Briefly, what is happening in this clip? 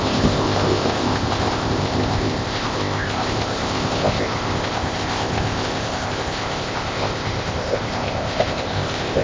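Steady wash of fountain water splashing in the pools around the pyramid, with faint distant voices underneath.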